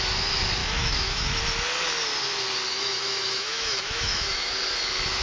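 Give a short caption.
Electric angle grinder with an abrasive disc grinding the steel of an 18-inch Bahco adjustable wrench held in a vise. The motor's whine keeps dipping and recovering in pitch as the disc is pressed onto the metal and eased off, over a continuous grinding hiss.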